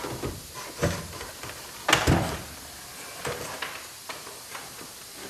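Plastic dash pad being handled and shifted inside a car's cabin, giving a few knocks and scrapes against the interior trim, the loudest knock about two seconds in.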